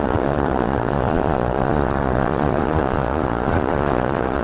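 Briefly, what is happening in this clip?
Steady rush of white water from the Bow River's rapids and falls, an even, unbroken sound.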